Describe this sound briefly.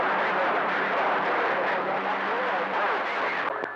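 CB radio receiver on AM channel 28 picking up a weak, distant skip transmission: a voice buried in static and too garbled to make out.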